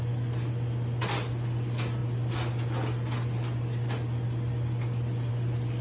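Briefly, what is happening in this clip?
Steady low hum of a biosafety cabinet's blower fan.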